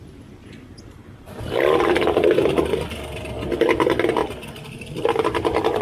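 Suzuki tiller outboard being pull-started: three bursts of rapid cranking, the engine not catching.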